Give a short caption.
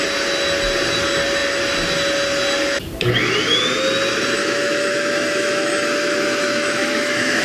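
A JK-8 1000-watt vacuum cleaner runs with a steady motor whine and suction rush.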